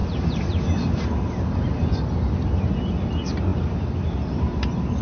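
Outdoor backyard ambience: a steady low rumble with a few short, scattered bird chirps over it.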